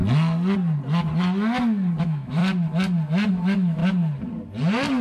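Ferrari F430's 4.3-litre flat-plane V8 free-revving while parked, blipped up and let fall about eight times in quick succession, then one bigger rev near the end.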